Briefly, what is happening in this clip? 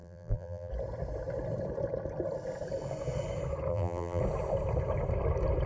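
Scuba regulator breathing underwater.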